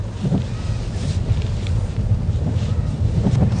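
Low, steady rumble inside the cabin of a Genesis G80 Electrified electric saloon pulling away slowly on a wet road: tyre and road noise, with no engine sound.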